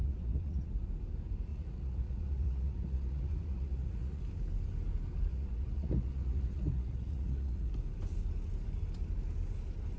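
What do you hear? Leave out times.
Steady low rumble of a car moving in slow traffic on a wet highway, heard from inside the car, with tyre and road noise and a few scattered short knocks at irregular moments.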